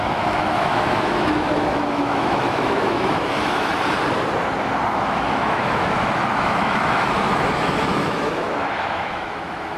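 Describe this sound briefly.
Steady traffic on a main road.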